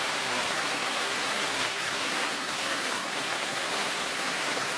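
Torrential rain pouring down: a steady, loud hiss of the downpour.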